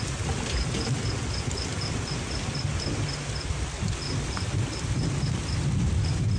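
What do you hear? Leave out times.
Thunderstorm: rain falling steadily while thunder rumbles low.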